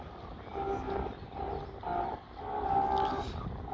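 Ship's horn, heard at a distance across the harbour, sounding a series of short blasts and one longer blast near the end, all at the same steady pitch.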